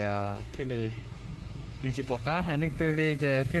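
Speech: people talking in short phrases, with a low steady hum underneath from about halfway through.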